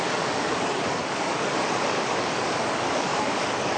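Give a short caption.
River whitewater rapids rushing over rocks.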